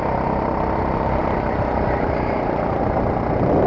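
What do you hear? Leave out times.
Four-stroke kart engine of a Sodi RT8 rental kart running hard through a lap, heard from on board, its revs rising and falling with the corners and straights.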